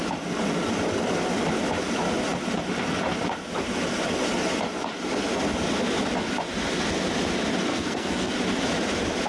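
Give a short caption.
Railway carriage running along the track, heard from inside the rear cab: a steady wheel-on-rail rumble with scattered short knocks and clatter.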